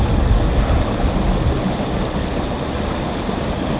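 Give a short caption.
River water pouring and splashing over a small concrete step in the stream, a steady rushing noise.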